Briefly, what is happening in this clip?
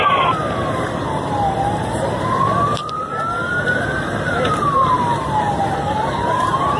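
Emergency vehicle siren in a slow wail.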